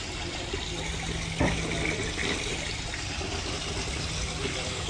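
Steady rush of running water, with a single sharp knock about one and a half seconds in.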